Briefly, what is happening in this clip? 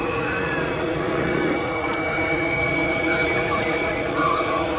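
Engine and propeller of a 1/4-scale DH82 Tiger Moth radio-controlled model biplane in flight, running at a steady pitch and fading slowly as the plane flies away.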